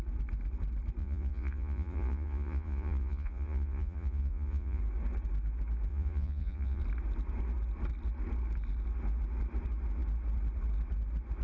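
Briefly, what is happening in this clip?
Steady rumble of wind buffeting the microphone of a camera on a moving bicycle, mixed with road and tyre noise.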